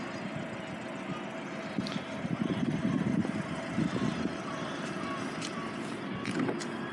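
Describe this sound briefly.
Steady outdoor background hum with a faint constant tone, broken by spells of low rustling and knocking from the phone being handled and walked around.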